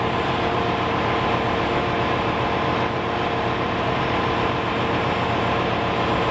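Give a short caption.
Ship's engine-room machinery running: a loud, steady drone with steady whining tones over it. The main engine is stopped for overhaul, so this is the ship's auxiliary machinery running.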